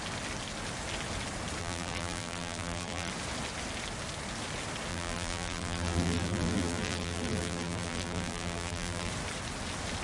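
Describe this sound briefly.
Steady rain falling.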